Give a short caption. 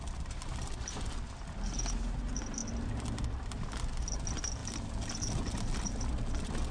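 Suzuki Jimny Sierra driving slowly on a rough dirt road: a steady low engine and tyre rumble with scattered knocks and clicks from the bumps, and brief high squeaks now and then.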